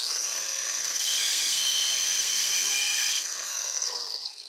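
Electric angle grinder spinning up to a high whine, then grinding on thick steel for a couple of seconds, loud and rough. It is switched off and winds down with a falling pitch.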